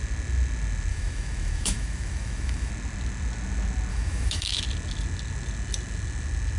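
A few small clicks from needle-nose pliers handling a thin wire against a capacitor bank. The sharpest is a short crackle of clicks about four and a half seconds in, heard over a low steady hum.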